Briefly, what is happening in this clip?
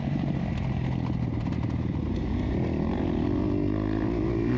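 Motocross bike engine heard from an onboard camera, revving up and falling off again and again as the rider accelerates, shifts and rolls off through the corners of a dirt track.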